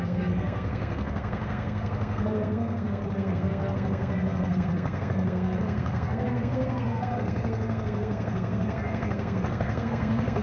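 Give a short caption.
Lanz Bulldog tractor's single-cylinder hot-bulb two-stroke engine running steadily as it drives slowly past, with voices in the background.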